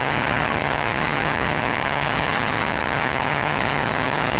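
Steady low rumbling outdoor noise: wind on the microphone mixed with distant city traffic across the river, with a brief louder buffet near the end.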